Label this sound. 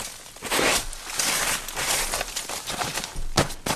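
rustling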